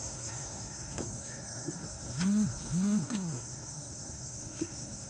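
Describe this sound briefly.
Steady high-pitched drone of insects.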